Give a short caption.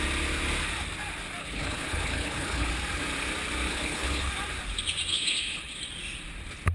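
Go-kart engine heard from an onboard camera on the kart, its note rising and falling as it accelerates and brakes through the corners.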